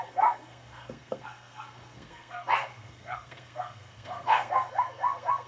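A dog barking in short barks: a few right at the start, a single one about two and a half seconds in, then a quick run of about seven barks near the end.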